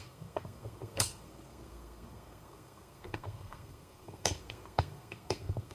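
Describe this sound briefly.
Tabby kitten licking.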